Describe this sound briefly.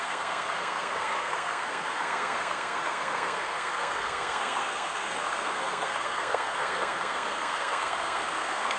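Waterfall rushing steadily, a continuous hiss of falling water.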